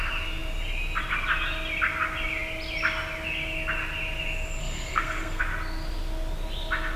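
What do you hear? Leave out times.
Wild turkey gobbler gobbling repeatedly, with songbirds calling and a faint steady hum underneath.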